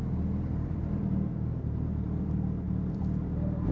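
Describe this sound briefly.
Suzuki Hayabusa's inline-four engine running steadily, heard from the bike.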